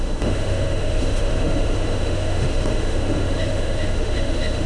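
Boat engine running steadily at low trolling speed, a constant low rumble with a steady hum over it and a hiss across the range. A row of four short high beeps comes near the end.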